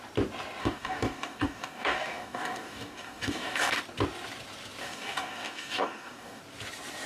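A Distress Ink pad in a plastic case dabbed repeatedly onto cotton ribbon laid on paper, giving irregular light taps about every half second, with a brief rustle of paper near the middle.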